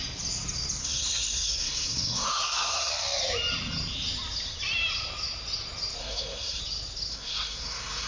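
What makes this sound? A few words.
koala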